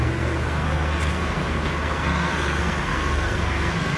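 Steady low mechanical rumble of a running engine.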